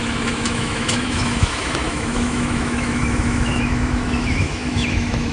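Jeep Wrangler engine idling with a steady hum. There is a single knock about one and a half seconds in, and birds chirp from about halfway through.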